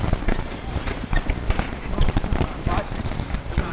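Street hockey sticks and ball clacking on a hard tennis court, a fast, irregular run of sharp clacks and taps, with faint players' voices.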